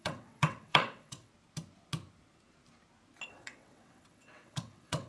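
Pestle pounding garlic cloves in a small steel mortar: a quick run of about six sharp taps, a pause, then a few more strikes near the end.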